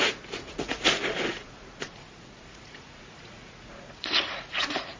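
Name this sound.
pastry crust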